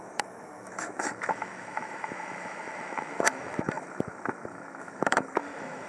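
A steady background noise with irregular sharp clicks and knocks over it, a cluster of several close together near the end.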